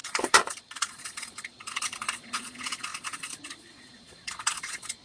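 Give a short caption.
Small screws being driven into the plastic housing of a Ford sound symposer with a socket-tipped screwdriver: an irregular run of small metallic clicks and clinks, with a couple of louder knocks.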